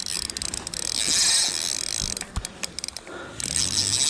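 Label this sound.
fishing reel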